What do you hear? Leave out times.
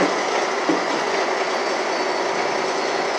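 Large truck engine idling steadily.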